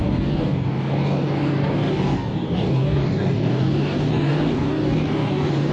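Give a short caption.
Tank engine running under load, its pitch rising and falling.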